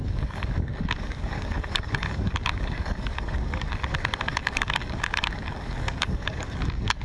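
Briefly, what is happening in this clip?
A moving bicycle rattling over the road.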